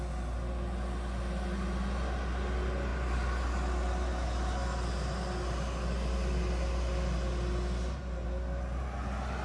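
JCB NXT JS 205 tracked excavator's diesel engine running steadily under load while the upper body swings and the boom moves. The sound dips briefly about seven and a half seconds in.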